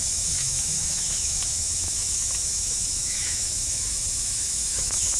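Steady high-pitched hiss over faint outdoor background noise, with one sharp click near the end.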